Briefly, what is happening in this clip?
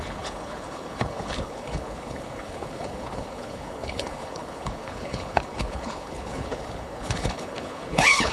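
Steady rush of a whitewater river, with a few light clicks and rustles as aluminium coaming rods are worked into the sleeve around a packraft's cockpit rim.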